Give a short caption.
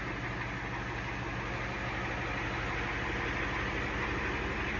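A Ford F-250's IDI diesel engine idling steadily.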